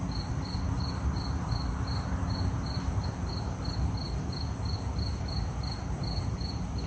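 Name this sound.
cricket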